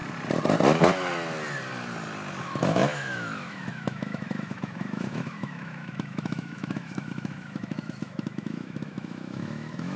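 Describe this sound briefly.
Trials motorcycle engine blipping its throttle: short revs that rise and fall in pitch, several times, between spells of lower running, with some clatter and scraping over the rocks.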